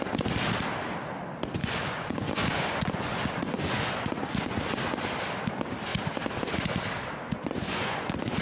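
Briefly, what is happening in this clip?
Aerial fireworks going off in a continuous barrage.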